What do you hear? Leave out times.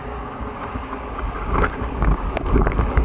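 KTM enduro dirt bike running at low speed on a rough trail.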